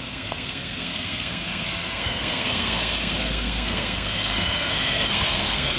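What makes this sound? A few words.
rain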